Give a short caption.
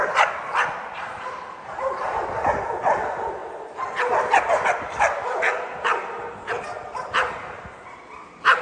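American Pit Bull Terriers barking and yipping over and over in clusters of sharp barks, with brief lulls between them.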